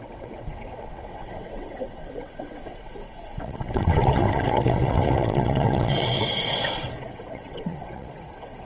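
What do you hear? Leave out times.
Scuba diver breathing through a regulator underwater.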